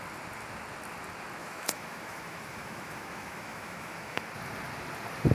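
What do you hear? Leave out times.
Steady rain falling in a kalbaishakhi (nor'wester) storm.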